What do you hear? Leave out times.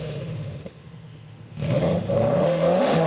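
A 1956 Ford F100's 390 FE V8.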